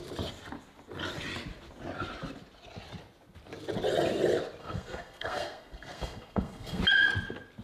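Two Cane Corsos, an adult and a puppy, growling in a run of rough bursts as they play-fight, with a short high-pitched squeal near the end.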